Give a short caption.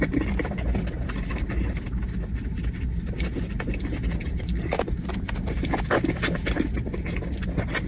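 Biting into and chewing crispy fried chicken sandwiches.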